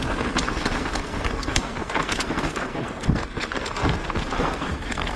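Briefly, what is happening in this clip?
Mountain bike descending a rough downhill track at speed: wind rushing over the microphone, tyres running over dirt and rock, and the bike knocking and rattling over the bumps.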